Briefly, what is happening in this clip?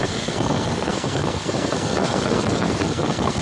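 Motorcycle riding in traffic: steady engine and road noise with wind rushing over the microphone.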